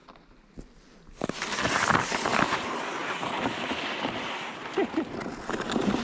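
Ice skate blades scraping and gliding over bare lake ice, with a sled dragged along behind: a dense, crackling hiss full of small clicks that starts about one and a half seconds in and keeps on.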